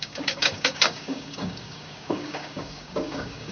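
Knocks and creaks of people moving on wooden attic floorboards and climbing up through a floor hatch: a quick run of sharp knocks about half a second in, then a few short, low creaks.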